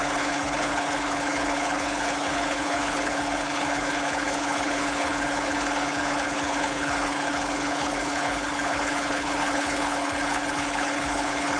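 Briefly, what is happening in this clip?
Bench mill-drill running, its spinning cutter milling a metal workpiece held in a vise: a steady motor hum and whine with the grind of the cut.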